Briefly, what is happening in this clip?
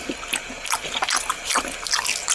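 Close-miked mukbang eating sounds: squid being bitten and chewed, a rapid, irregular run of wet clicks and smacks.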